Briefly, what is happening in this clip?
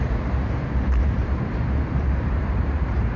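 Steady outdoor background noise with a low, wavering rumble and a few faint clicks.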